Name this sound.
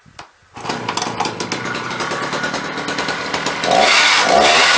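chainsaw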